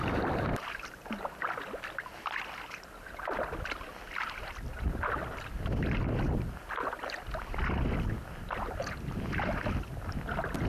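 Kayak paddle strokes: the blades dip and pull through calm water, with drips and small splashes falling off the blade. Wind rumbles on the microphone at the start and builds again near the end.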